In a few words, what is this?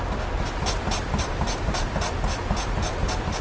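marker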